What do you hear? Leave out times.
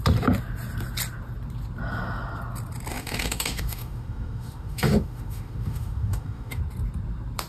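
Scissors cutting paper, with rustling as the paper is handled. A few sharp knocks sound in between.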